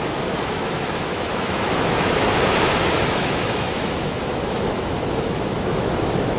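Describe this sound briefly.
Ocean surf breaking and washing up a sandy beach: a steady rush of water.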